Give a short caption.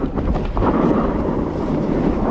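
Mountain bike being ridden on dry grassy singletrack: wind buffeting the action-camera microphone over the rolling rumble of knobby tyres on dirt, with irregular knocks and rattles from the bike over bumps.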